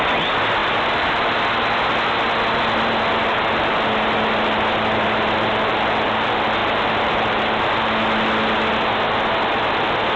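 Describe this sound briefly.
Steady loud rush of airflow and motor noise picked up by a camera riding on a small airplane in flight.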